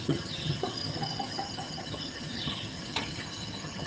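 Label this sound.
pocket knife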